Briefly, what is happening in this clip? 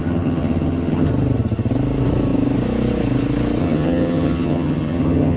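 Dirt bike engine, heard from the rider's seat, its revs rising and falling over and over as the throttle is worked on and off along a trail.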